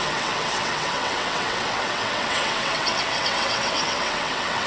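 Steady hiss of room noise, cut by a very short dropout at the start, with a few light clicks of a knife and fork against a ceramic plate about two seconds in and twice near the end.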